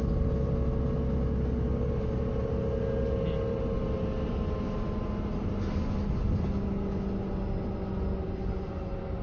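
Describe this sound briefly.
Cummins Westport ISL G natural-gas inline-six of a 2008 New Flyer C40LF bus heard from inside the cabin, pulling the bus along.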